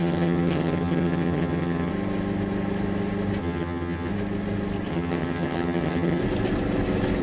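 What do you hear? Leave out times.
Car engine heard from inside the cabin, rising in pitch as the car accelerates.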